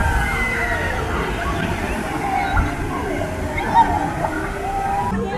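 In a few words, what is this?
water ride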